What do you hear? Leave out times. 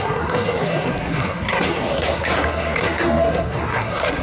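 Skateboard wheels rolling and carving around a concrete bowl, a steady rumble that swells and fades as the rider pumps the walls, with several sharp clacks of the board.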